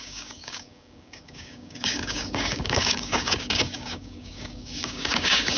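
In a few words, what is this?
paper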